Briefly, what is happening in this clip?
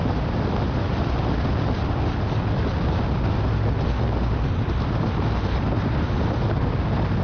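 Steady wind buffeting the microphone of a bonnet-mounted action camera on a moving car, over a low rumble of road and vehicle noise.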